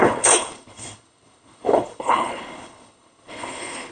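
Small metal parts of a lock cylinder clinking against each other and the tabletop as they are handled: a quick cluster of light clinks at the start, then a short scraping rub about two seconds in.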